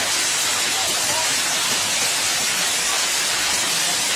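Heavy hail pelting a wet concrete yard and plants: a dense, steady hiss of countless small impacts.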